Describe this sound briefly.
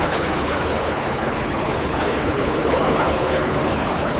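Busy city street ambience: passers-by talking over traffic running by.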